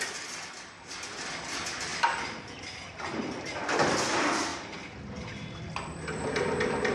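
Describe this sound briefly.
Automatic wire straightening and cutting machine running, with a dense, continuous metallic clatter and rattle.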